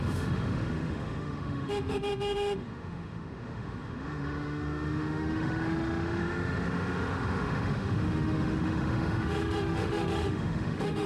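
A motorcycle engine pulls hard with its pitch climbing steadily for about four seconds, then drops back at a gear change and runs on. Around it a vehicle horn sounds in short repeated beeps, once about two seconds in and again near the end, over road and wind noise.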